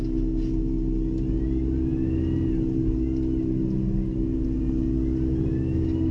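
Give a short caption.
Engine of a CNG Freightliner M2 garbage truck heard from inside the cab, running steadily with a deep hum.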